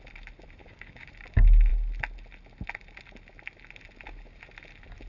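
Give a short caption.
Underwater reef ambience heard through a camera housing: a steady crackle of short clicks, with a few low thumps.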